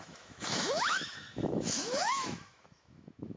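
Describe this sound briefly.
Two small Lesli Moskitos fireworks: fuses fizzing.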